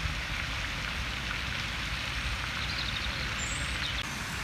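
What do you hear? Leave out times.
Steady outdoor background noise: a low rumble under an even hiss.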